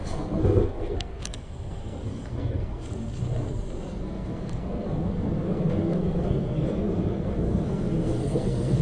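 Interior running noise of a Class 707 Desiro City electric multiple unit under way: a steady low rumble of wheels on track. Two sharp clicks come about a second in, and a faint high whine sounds at times.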